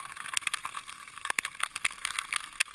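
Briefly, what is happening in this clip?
Dirt bike being ridden over a rough dirt trail, heard from a camera mounted on the bike: the engine runs under a steady rush of wind noise, with frequent knocks and rattles from the bumps.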